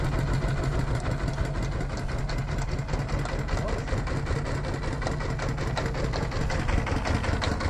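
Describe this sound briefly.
A rice threshing machine runs under load.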